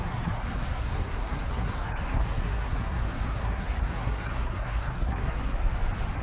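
Outdoor background: a steady low rumble of open-air noise, with a series of faint, short, high bird chirps about two to five seconds in.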